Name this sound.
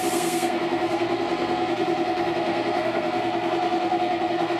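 air compressor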